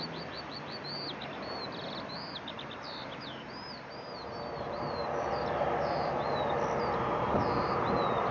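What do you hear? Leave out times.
Small birds chirping in rapid runs of short falling notes over a faint hum.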